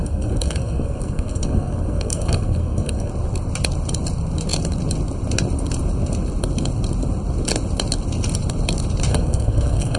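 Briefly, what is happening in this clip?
Wood fire crackling, with irregular sharp pops and snaps over a low steady rumble of the flames.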